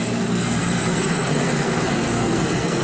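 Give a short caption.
Mi-8 helicopter flying past: the high whine of its twin turboshaft engines over a dense rotor drone.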